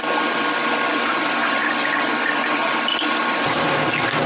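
Oil being poured through a funnel into a glass bottle packed with herbs: a soft, steady trickle of liquid filling the bottle, with a few light clicks near the end.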